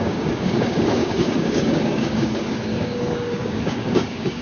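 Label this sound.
passenger train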